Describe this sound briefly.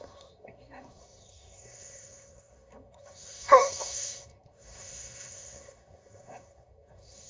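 A goat snorting and breathing close to the microphone.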